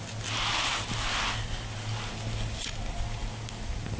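Small handling noises of fire-starting gear: a short scraping hiss about half a second in, then a few sharp clicks, the loudest a little before three seconds, over a low steady hum.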